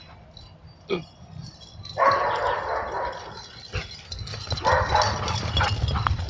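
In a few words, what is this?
dog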